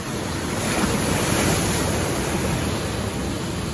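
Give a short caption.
Ocean surf crashing over and around shoreline rocks.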